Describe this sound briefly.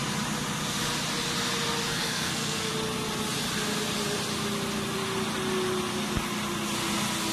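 Bridge-type CNC vertical surface grinding machine grinding the face of a large metal ring under flood coolant: a steady machine hum with an even hiss of grinding and coolant spray.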